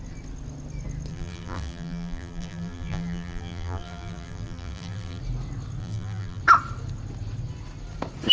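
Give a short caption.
Grey francolin calling.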